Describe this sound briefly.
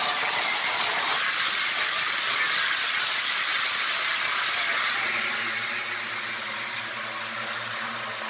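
Several MotoGP racing motorcycles, 1000 cc four-stroke prototypes, passing one after another at full throttle.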